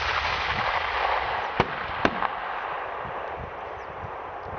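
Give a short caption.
ZU-23-2 twin 23 mm anti-aircraft autocannon firing a burst.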